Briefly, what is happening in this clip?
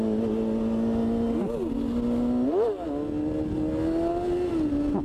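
Kawasaki Ninja ZX-6R 636 inline-four engine running steadily under way, its pitch stepping down a few times and rising and falling briefly several times as the throttle is blipped.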